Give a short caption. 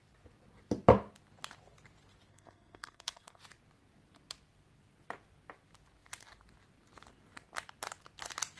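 Clear plastic packaging bag crinkling and tearing as it is slit open with a folding knife and handled, with scattered sharp clicks.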